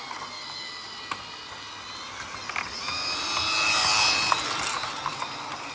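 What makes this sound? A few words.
toy train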